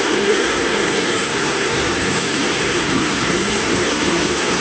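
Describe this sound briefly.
Reciprocating saw (Sawzall) with a metal-cutting blade running steadily with a high whine.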